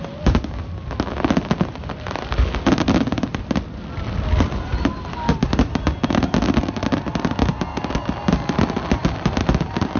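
Large fireworks display: a dense, irregular run of overlapping bangs and crackles, with deeper booms mixed in.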